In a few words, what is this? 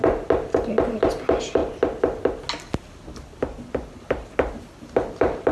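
tapping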